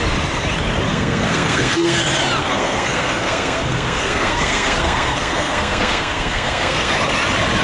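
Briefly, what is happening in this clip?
Several electric 1/8-scale RC truggies racing on a dirt track: their electric motors whine, rising and falling in pitch with throttle, over a steady hiss of track noise.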